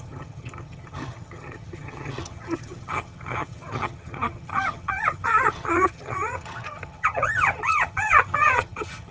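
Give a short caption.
Five-day-old Labrador retriever puppies squealing and whimpering in quick, high, wavering cries as they scramble to nurse.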